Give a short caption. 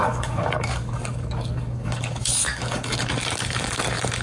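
Rustling and crinkling handling sounds with scattered sharp knocks.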